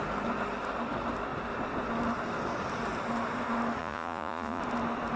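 Road traffic noise: a steady rush of cars on the road, with a low hum that comes and goes several times.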